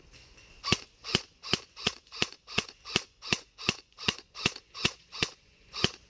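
Scoped airsoft rifle firing about fourteen single shots in a steady rhythm, between two and three a second, the last after a short pause.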